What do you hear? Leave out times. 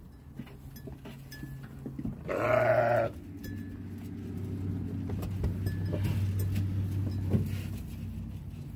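Sheep and goats in a barn pen bleating.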